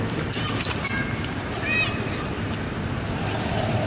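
Infant long-tailed macaques calling: a quick run of sharp, high squeaks about half a second in, then one short arching chirp about two seconds in, over a steady low hum.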